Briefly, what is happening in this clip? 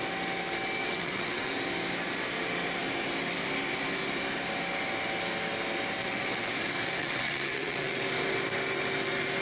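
A powered-up Mori Seiki NT 4300 DCG/1500 CNC turning and milling center running: a steady machine hum with several held tones.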